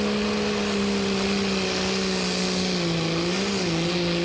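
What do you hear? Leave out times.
John Deere pulling tractor's engine running at full throttle with a steady high note while it drags the weight-transfer sled, joined by heavy tyre and dirt noise.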